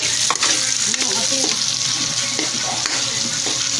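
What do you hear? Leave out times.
Onion and garlic sautéing in hot fat in an aluminium wok: a steady sizzle, with a metal spoon stirring and scraping against the pan and a few sharp clicks.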